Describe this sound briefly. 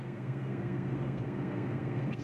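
Steady engine and road noise heard from inside a moving car, a low hum without a break.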